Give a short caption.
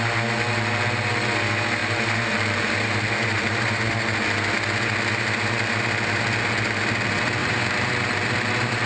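Y6 multirotor drone's six electric motors and propellers buzzing steadily, with small shifts in pitch as the motor speeds change. It is heard close up through a camera hard-mounted on the frame's landing gear.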